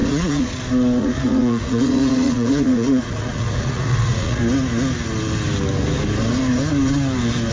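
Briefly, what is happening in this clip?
Suzuki motocross bike's engine revving hard under load, its pitch rising and falling over and over as the rider works the throttle and gears.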